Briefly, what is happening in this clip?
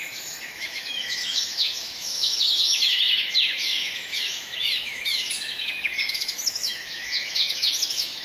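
Many birds chirping and twittering together, a dense chorus of overlapping quick calls that swells and fades.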